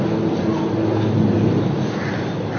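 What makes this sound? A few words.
bird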